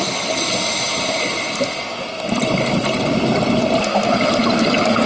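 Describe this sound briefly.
Scuba diver breathing through a regulator underwater.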